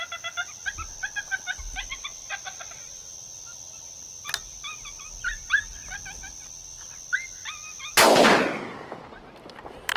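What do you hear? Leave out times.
Three loud gunshots.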